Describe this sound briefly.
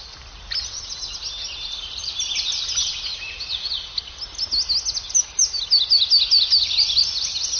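Songbirds singing.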